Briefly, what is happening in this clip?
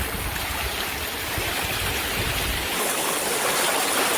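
Small rocky mountain creek rushing and burbling over stones in a steady flow, with a few brief low rumbles.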